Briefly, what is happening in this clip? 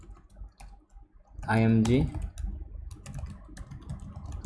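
Typing on a computer keyboard: a run of quick, irregular key clicks.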